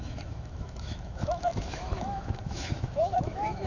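Footfalls of a group of football players and their coach sprinting across a grass field, an irregular run of thuds building from about one and a half seconds in. Short shouts from the runners come over the footsteps in the second half.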